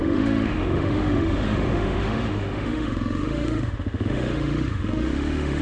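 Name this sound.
dirt bike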